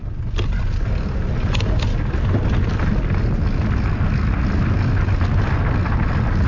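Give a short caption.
Mountain bike riding fast over a rough trail: a loud, steady wind rumble on the microphone with a constant rattle of knocks and clicks from the bike and ground.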